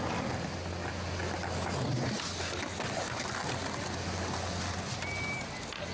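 Skateboards rolling and clacking on concrete: scattered sharp knocks of boards and wheels over rolling noise, with a steady low hum underneath.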